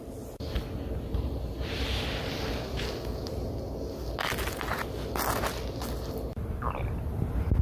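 A metal spoon scraping soft roasted bone marrow and spreading it on toasted bread: quiet scrapes, with a few sharp clicks about halfway through. One low thump, the loudest sound, comes near the end.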